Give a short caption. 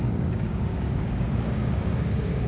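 Street traffic.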